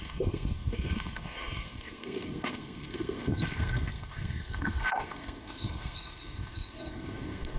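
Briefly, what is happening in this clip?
Scattered light knocks and clicks of outdoor handling.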